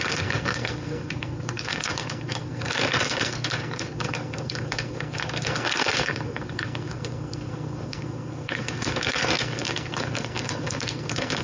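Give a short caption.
Crinkling and rustling in irregular bursts with short quieter gaps.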